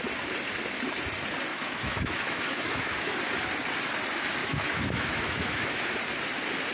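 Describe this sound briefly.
Rain falling steadily as an even hiss, with a few brief low thumps.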